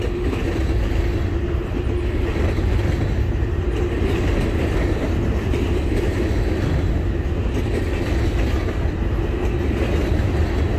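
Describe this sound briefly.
Freight cars loaded with trash containers rolling steadily past close by: a continuous rumble of steel wheels on rail with a clickety-clack as the wheels cross rail joints.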